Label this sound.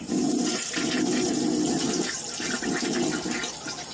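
toilet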